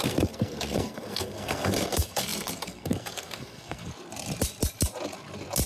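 Two Beyblade Burst spinning tops whirring in a plastic stadium and clacking as they collide, with a run of sharp, separate clacks in the second half.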